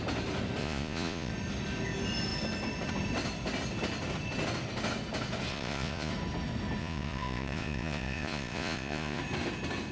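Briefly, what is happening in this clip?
Freight cars of a passing CSX mixed freight train, their steel wheels rumbling and clicking steadily over the rails. High thin wheel squeal comes and goes throughout, from the flanges as the train rounds the curve.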